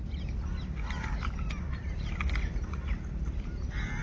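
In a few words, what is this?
fowl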